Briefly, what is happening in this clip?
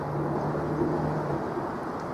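Four-engined BAe 146 Avro RJ85 jet airliner climbing out overhead: a steady low engine rumble, mixed with distant road traffic.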